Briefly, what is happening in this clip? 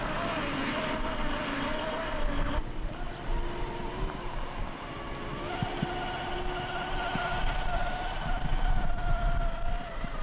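Traxxas TRX-4 Sport RC crawler's sensored brushless motor and geared drivetrain whining as it creeps over wet rock, the pitch rising and falling with the throttle.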